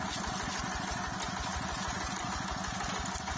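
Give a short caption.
Single-cylinder diesel engine of a two-wheel hand tractor running steadily under load while ploughing a flooded rice paddy, a rapid even chugging.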